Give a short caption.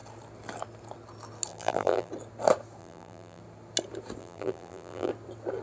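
Close-miked eating of a fried samosa: irregular crisp crunches of the pastry crust between bites and wet chewing.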